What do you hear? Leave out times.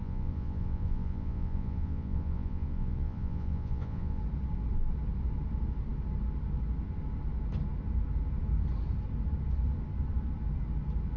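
Steady low rumble and hum inside an Akita Shinkansen Komachi passenger car.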